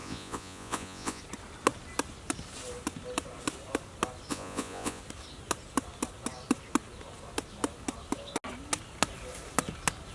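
A cleaver chopping into a peeled green papaya held in the hand: quick, sharp chops, about three a second, some louder than others.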